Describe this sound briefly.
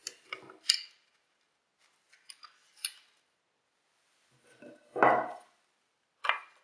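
Pine strips of a homemade jigsaw guide being handled and knocked against a wooden tabletop, with lighter clicks and taps from the parts and hardware.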